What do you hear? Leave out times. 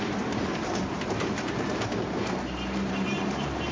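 Hong Kong double-decker electric tram running along its rails, heard from inside the car: a steady noise of wheels on rails with a low rumble.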